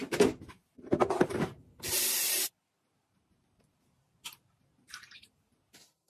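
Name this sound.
vacuum cleaner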